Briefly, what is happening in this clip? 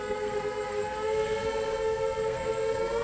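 Quadcopter's electric motors and propellers whining steadily up close from the onboard camera.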